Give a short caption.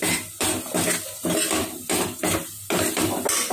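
Steel ladle stirring a thick spice paste in a metal pot.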